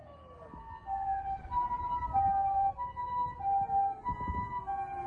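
Japanese ambulance's two-tone siren alternating high and low, each tone about half a second long, starting about half a second in. Alongside it another siren's tone slides slowly down in pitch as it winds down.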